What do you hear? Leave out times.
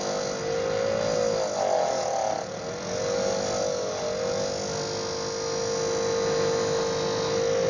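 Corsair H50 liquid-cooler pump head giving off a loud, steady buzzing whine of several tones after three years of silent running, a sign the pump is failing.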